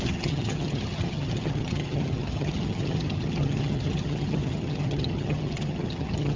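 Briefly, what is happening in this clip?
A car driving at about 50 mph on a rain-soaked motorway, heard from inside the cabin: a steady low rumble of tyres and spray on the wet road, mixed with the hiss of rain on the car.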